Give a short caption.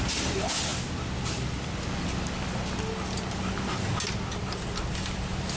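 Outdoor background noise: a steady low hum under a faint hiss.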